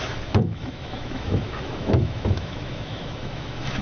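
A 4-inch PVC filter pipe knocking against a black plastic tank as it is handled and laid across it: a sharp knock about half a second in, a couple of lighter knocks, and another sharp one about halfway through, over wind noise on the microphone.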